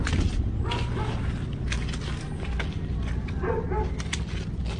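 Hand bypass pruning shears snipping branches of a custard apple tree: a handful of sharp snips, roughly a second apart.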